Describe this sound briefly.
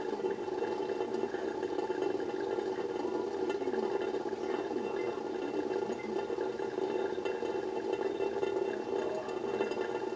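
A thin stream of tap water running steadily into a stainless steel kitchen sink.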